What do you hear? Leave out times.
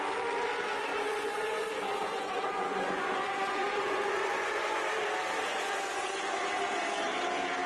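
Racing superbike engines at high revs, several engine notes overlapping at once as a group of bikes runs through the fast section.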